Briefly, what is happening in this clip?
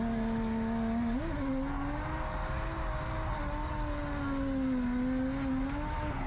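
A drift car's engine revving hard, its pitch climbing and dropping again and again as the car slides through corners, with tyres squealing. It is heard from inside the car's cabin for most of the time.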